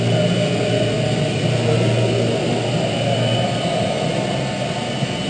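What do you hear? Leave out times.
Radio-controlled model helicopter in flight: a steady low drone from the spinning rotor, with a thin high whine over it.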